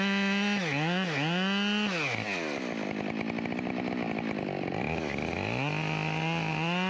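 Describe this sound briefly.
Husqvarna 572 XP two-stroke chainsaw at full throttle, cutting through an ash log.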